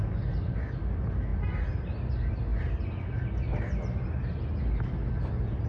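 Outdoor ambience: a steady low rumble with scattered short bird calls, and a single tap about five seconds in.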